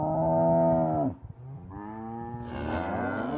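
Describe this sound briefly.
Cattle mooing: about four long calls one after another.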